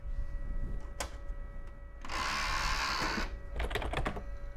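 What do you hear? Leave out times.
A late-1990s optical drive in an HP Pavilion 8565C reading a CD-R disc, with keyboard key taps and clicks.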